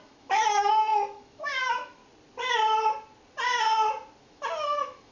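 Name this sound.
cat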